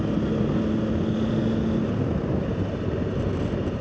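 Motorcycle engine running at road speed while riding, with wind buffeting the bike-mounted microphone.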